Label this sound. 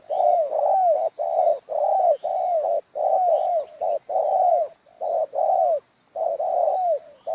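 dove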